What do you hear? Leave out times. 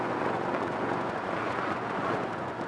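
Steady engine hum and tyre and road noise from a vehicle being driven, heard on board.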